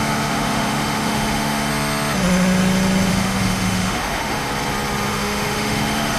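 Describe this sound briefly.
Mercedes W12 Formula One car's 1.6-litre turbocharged V6 idling, heard through the onboard camera.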